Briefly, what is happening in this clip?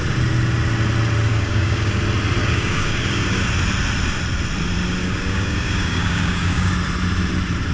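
Motorcycle engines riding in a group at town speed, their pitch rising and falling with throttle and gear changes, over steady rushing wind and road noise.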